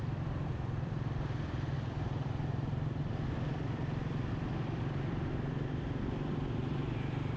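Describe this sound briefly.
Motorcycle engine running steadily while riding, its low hum unbroken under a constant rush of road and wind noise.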